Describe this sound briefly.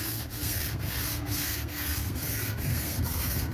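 Car body filler being dry-sanded by hand with sandpaper on a door panel.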